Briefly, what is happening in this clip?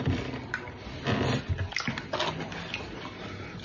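A person chewing fast food close to the microphone.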